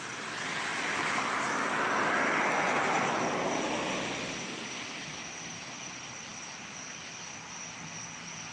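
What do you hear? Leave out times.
Road traffic.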